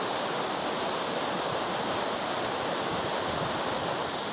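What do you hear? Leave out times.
Waterfall in full flow.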